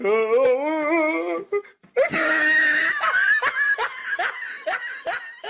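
A person laughing hard: a long, wavering high-pitched laugh, then a run of about ten short bursts of laughter that trail off.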